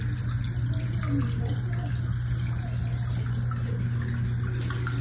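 Water trickling and dripping into a fish pond, faint and steady, with a constant low hum underneath.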